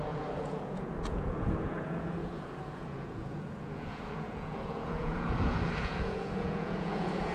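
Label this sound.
car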